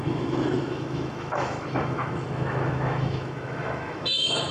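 Motorbike riding through city traffic: steady engine hum and road noise, with two brief knocks about a second and a half and two seconds in. Near the end a vehicle horn gives one short, high-pitched beep, the loudest sound here.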